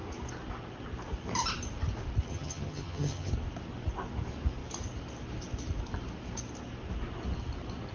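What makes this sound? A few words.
dog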